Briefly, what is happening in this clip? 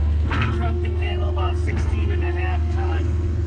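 Diesel engine of an older Kobelco excavator running steadily, heard from inside the cab.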